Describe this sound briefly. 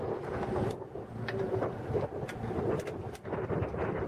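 Diesel engine of a JSW Nikko BH45 excavator running steadily.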